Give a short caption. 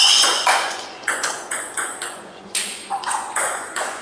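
Table tennis ball clicking off the bats and bouncing on the table through two rallies, a quick run of sharp ticks with short pauses between strokes, and short high squeaks in places.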